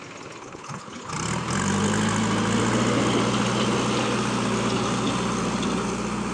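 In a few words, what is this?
backhoe loader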